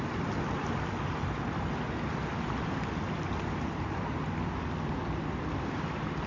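Steady low rumble of a distant double-stack intermodal freight train rolling across a steel truss bridge.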